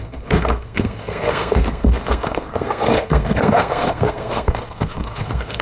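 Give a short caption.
Cardboard kit box being handled and opened by hand: irregular rustling, scraping and crinkling of the cardboard, broken by sharp knocks and taps as it is turned over and set down on the table.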